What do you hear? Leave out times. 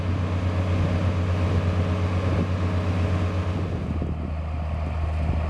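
Diesel engine of a Case IH tractor running steadily while pulling a slurry tanker across a field.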